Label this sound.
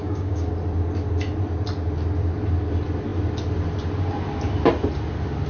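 mechanical hum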